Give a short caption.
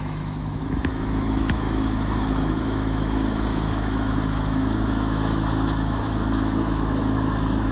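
Yamaha 9.9 hp outboard motor running steadily at cruising speed, pushing a small dinghy.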